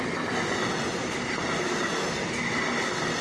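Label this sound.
freight train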